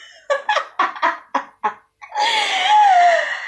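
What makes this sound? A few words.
laughter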